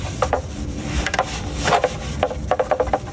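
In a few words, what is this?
sponge scrubbing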